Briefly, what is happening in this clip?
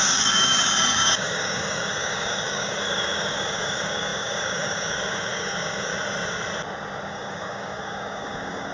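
Small business jet's rear-mounted turbofan engines running as it taxis: a steady rushing sound with a high whine that grows louder as the jet comes closer.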